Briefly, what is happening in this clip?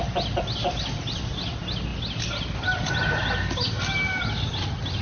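Chickens clucking faintly, with quick high chirps repeating throughout.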